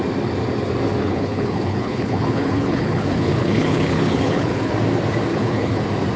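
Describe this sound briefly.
Liquid-fuel blow lamp burning with a steady rushing hiss as it heats a radiator part for soldering.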